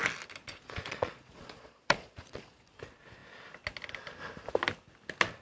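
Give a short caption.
Scattered sharp clicks and light knocks of a camera and its clamp-on mounting arm being handled and repositioned.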